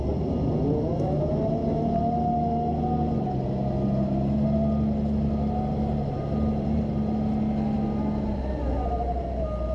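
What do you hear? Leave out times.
Doosan DX140 excavator's diesel engine and hydraulics running under load.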